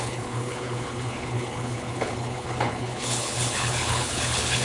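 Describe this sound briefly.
Butter and flour sizzling in a frying pan over a steady low hum.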